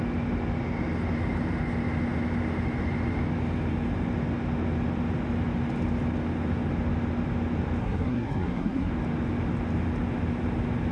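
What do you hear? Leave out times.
Boeing 737-800 in flight heard from inside the cabin at a window seat over the wing: a steady, unchanging rush of engine noise and airflow with a constant low hum running under it.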